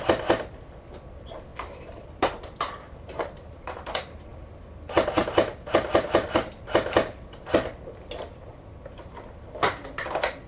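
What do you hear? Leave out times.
Airsoft rifle firing in five rapid full-auto bursts with a few single shots between the first ones.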